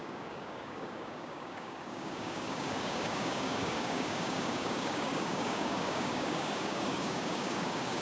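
Steady hiss of rain falling, growing louder about one and a half seconds in and then holding even.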